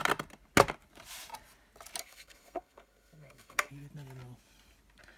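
A sliding-blade paper trimmer cutting a strip off a card: a scratchy swipe lasting about a second, then a sharp click just after. Fainter clicks and rustles of card being handled follow, with a short low hum of a voice near the end.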